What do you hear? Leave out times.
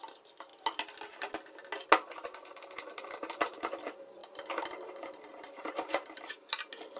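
CPU cooler being pressed and clipped down onto a motherboard by hand: irregular sharp clicks and knocks of its plastic fan housing and mounting clips, with a few louder snaps.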